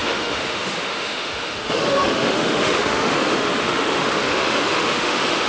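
Surf breaking on a sandy beach: a steady rush of waves that swells louder about two seconds in.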